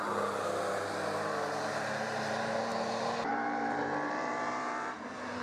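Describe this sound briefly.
Cars driven hard past one after another, their engines revving up and dropping back through gear changes. The sound switches abruptly several times from one car to the next.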